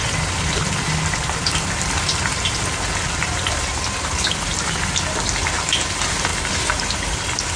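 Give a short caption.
Freshly added marinated chicken pieces deep-frying in hot oil in a kadhai, sizzling with a steady scatter of small crackles and pops, over a steady low hum.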